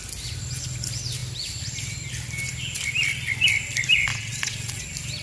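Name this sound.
bird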